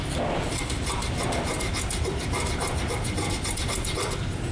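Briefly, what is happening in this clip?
Wooden pencil being sharpened by shaving its point across the blade of a steel block plane: a quick series of short scraping strokes.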